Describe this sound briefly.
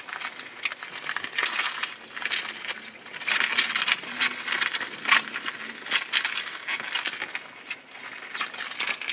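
Vinyl-and-fabric pouch being turned right side out by hand: irregular crinkling and rustling as the stiff vinyl is squeezed and folded through, with many small crackles.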